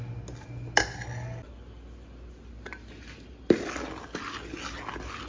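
Kitchen dishes and utensils clinking and clattering: a sharp clink about half a second in, then a louder knock about three seconds in followed by a couple of seconds of clattering. A low steady hum stops about a second in.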